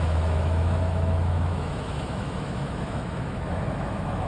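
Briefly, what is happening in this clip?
Heavy truck engine running with a low, steady note.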